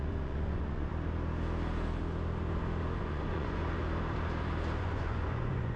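Small motorbike engine running steadily under way, with road and wind noise; the engine note shifts slightly near the end.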